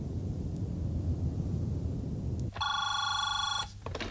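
A low rumble, then near the end a telephone rings once for about a second with a warbling ring, followed by a few clicks as the receiver is picked up.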